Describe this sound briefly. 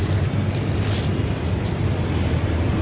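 Steady low rumble of motor traffic on a busy city road, engine hum running on without a break.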